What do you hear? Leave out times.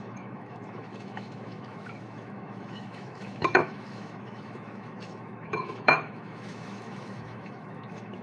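Metal spoon clinking against a ceramic bowl while marinade is spooned over a raw chicken.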